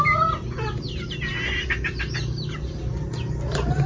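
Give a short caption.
A flock of chickens clucking and giving short calls while they feed.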